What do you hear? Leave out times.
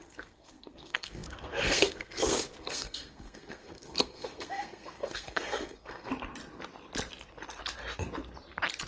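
Close-up eating sounds of jumbo pork momos being bitten and chewed by hand.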